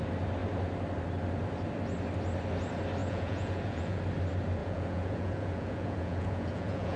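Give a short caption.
Steady low drone of the floating crane's machinery holding a lifted ship's bridge deckhouse.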